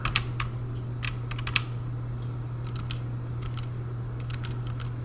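Irregular clicks and taps of a computer keyboard, over a steady low hum.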